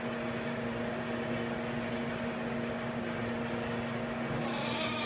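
A newborn fainting goat kid bleats once, high-pitched and about a second long, near the end, over a steady low electrical hum.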